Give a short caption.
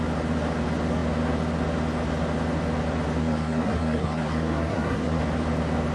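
Casablanca Delta II ceiling fan running at speed: a steady, even motor hum.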